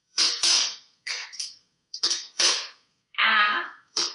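Plastic magnetic tiles clicking onto a magnetic whiteboard one at a time, several sharp clicks. About three and a half seconds in, a woman holds a single vowel sound, sounding out a word.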